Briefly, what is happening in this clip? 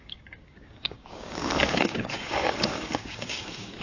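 A few faint clicks.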